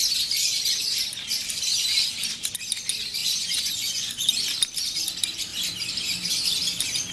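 A flock of small birds chirping and chattering continuously, with a metal spoon stirring hand-feeding formula in a small ceramic cup and clinking against it now and then.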